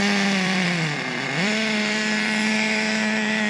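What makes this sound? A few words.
nitro RC engine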